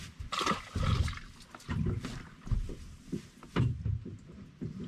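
Irregular thumps and knocks of someone moving about a boat deck and handling gear, with two sharper knocks about half a second in and about three and a half seconds in.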